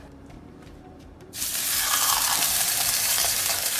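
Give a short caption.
A whole slab of beef short ribs sizzling and crackling in hot vegetable oil in a metal roasting tin as it sears.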